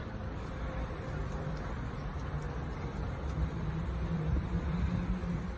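Street traffic noise: a motor vehicle's engine hum over a steady low rumble, growing a little louder about four to five seconds in.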